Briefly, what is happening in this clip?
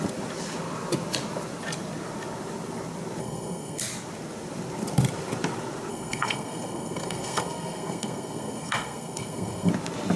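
Small handling noises from wiring work inside an electric bidet seat's plastic housing: wires rustling and scattered sharp plastic clicks and taps.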